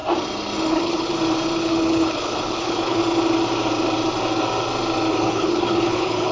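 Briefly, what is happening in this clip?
Unimat SL-1000 micro lathe, driven by a 150 W 24 V DC motor through belts, turning a metal bar.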